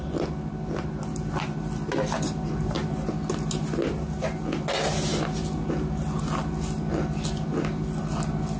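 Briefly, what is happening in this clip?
Close-up chewing of a crunchy bhel-style snack of sev and peanuts: irregular sharp crunches and wet mouth sounds.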